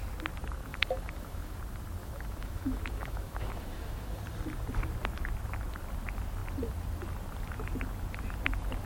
Kanaleneiland, Utrecht, The Netherlands - Hydro & seagull
hydrophones & stereo microphone